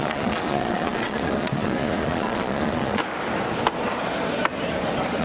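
Heavy cleaver-type knife chopping through fish on a cutting block: four sharp knocks, the loudest a little past the middle, over steady background noise.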